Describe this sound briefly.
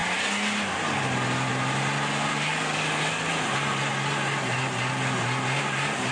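Nissan Patrol 4x4's engine held at steady low revs as it crawls up a steep muddy bank.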